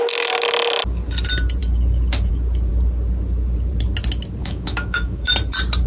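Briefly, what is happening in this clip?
Clinks and clicks of small hard objects being handled.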